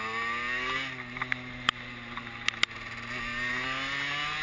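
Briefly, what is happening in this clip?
Derbi Senda 50cc moped's two-stroke engine accelerating through the gears.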